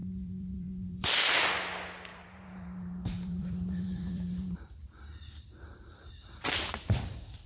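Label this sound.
gunshot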